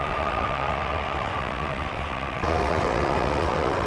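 Jet engines of a Swiss Airbus A320-family airliner on the runway: a steady roar with a high whine. About two-thirds of the way through it cuts suddenly to the louder, deeper jet rumble of another twin-engine airliner on final approach.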